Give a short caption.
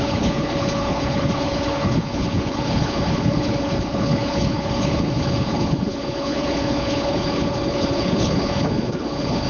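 EMD GF6C electric locomotive running: a steady whine of several held tones over the noise of wheels on rail, with scattered clicks.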